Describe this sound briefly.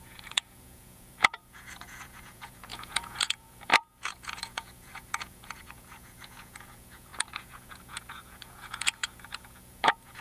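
Lock picking heard through a microphone clipped to a Miwa EC magnetic cylinder lock.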